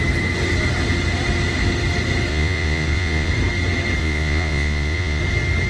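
Boeing 717-200's rear-mounted Rolls-Royce BR715 turbofans spooled up for takeoff, heard from inside the cabin: a high engine whine finishes rising and holds steady over a loud, even rumble.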